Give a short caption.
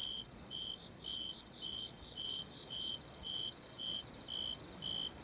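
Insects calling in chorus.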